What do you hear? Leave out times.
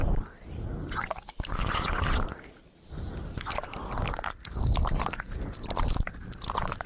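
Close-miked ASMR trigger sounds: a dense, uneven run of small clicks and scratchy, crackly noises with no voice.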